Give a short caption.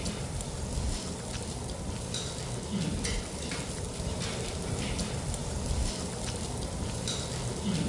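Pork and pork-skin strips sizzling on a wire grill over charcoal, a steady hiss dotted with small pops and crackles.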